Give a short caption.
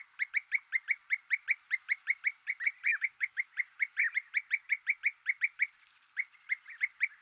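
European bee-eaters calling: a quick run of repeated calls.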